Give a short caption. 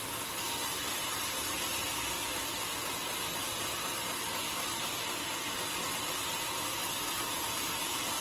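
Large band sawmill ripping lengthwise through a squared teak log.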